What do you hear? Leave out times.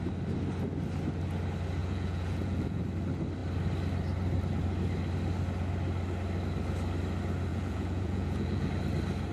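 Kometa hydrofoil's diesel engines running with a steady low drone.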